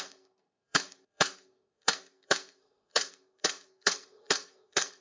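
Umarex Glock 17 Gen 4 CO2 blowback BB pistol firing in quick succession: about eleven sharp shots, roughly two a second, each followed by a short ring.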